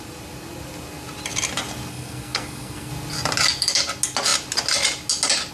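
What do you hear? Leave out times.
A screwdriver poking and scraping inside a metal shaper gearbox, clinking irregularly against the gears and cast housing as it digs out lumps of solid grease.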